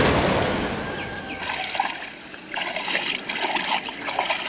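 Water trickling and splashing along a small boat's hull as it glides through calm water, loudest in the first second.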